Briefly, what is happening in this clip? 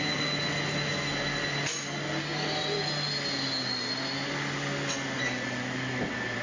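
Greater Anglia Class 755 multiple unit moving along the platform close by: steady rolling noise with a high, steady motor whine.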